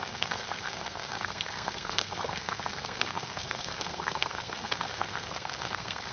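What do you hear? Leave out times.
Thick chicken curry boiling hard in a karahi over a wood fire, a dense bubbling with many small pops and sputters.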